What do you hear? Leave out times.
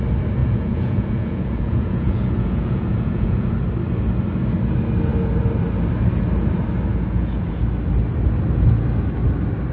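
Steady road and engine noise of a car cruising on a paved highway, heard from inside the cabin.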